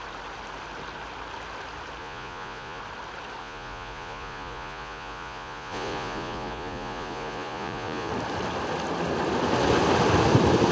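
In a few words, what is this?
car wading water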